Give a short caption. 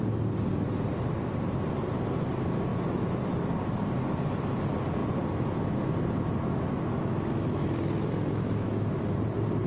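A steady stream of motorcycles passing on the interstate below, a continuous din of engines and tyres in which single bikes' engine notes swell and fade.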